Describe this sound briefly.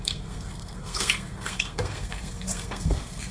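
A man chewing and eating a hot chicken wing: quiet mouth noises with a few soft, short smacks or clicks spread through, over a steady low room hum.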